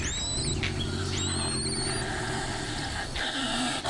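Leopard growling low, in two long spells, with high rising bird whistles over the first growl.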